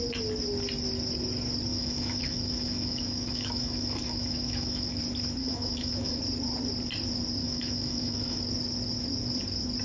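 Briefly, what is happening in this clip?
Crickets chirp steadily in the background over a low, steady hum. Scattered small clicks and smacks come from eating fried fish by hand.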